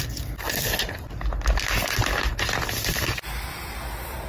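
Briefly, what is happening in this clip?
Hands handling packing paper: crinkling and rustling of wrapping paper.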